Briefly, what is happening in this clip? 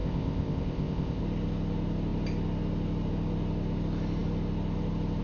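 A steady low machine hum runs throughout.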